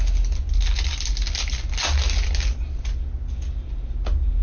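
Trading cards and clear plastic penny sleeves being handled: a crinkling rustle that builds to its loudest about two seconds in, followed by a few light clicks of cards being handled.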